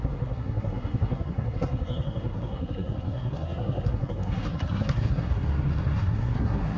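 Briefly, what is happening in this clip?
Motorcycle engine idling steadily at a standstill.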